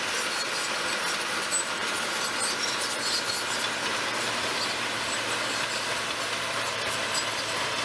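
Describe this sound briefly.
Small Caterpillar crawler dozer's diesel engine running steadily and loudly close by as the machine pushes and spreads crushed stone with its blade.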